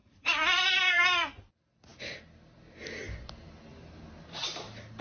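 A black-and-white domestic cat gives one long, loud meow, rising then falling in pitch, lasting just over a second. Fainter short noises follow after it.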